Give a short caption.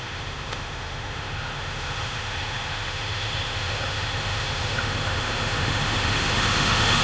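Passenger train hauled by a diesel locomotive approaching at speed: a short blast of the locomotive's multi-tone horn.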